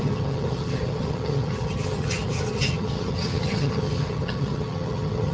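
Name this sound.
sliding carriage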